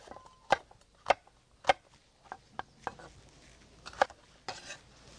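Kitchen knife slicing a red bell pepper on a wooden cutting board: a run of sharp knocks of the blade on the board, roughly two a second, with a pause of about a second after three seconds.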